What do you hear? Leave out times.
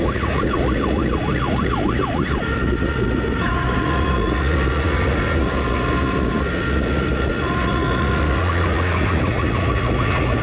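Police motorcycle at speed: a two-tone siren alternates between a high and a low note over the running engine, whose revs rise and fall, with wind noise.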